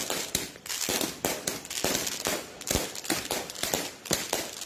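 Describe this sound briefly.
A consumer multi-shot fireworks cake firing in rapid succession, with a steady stream of popping and crackling shots.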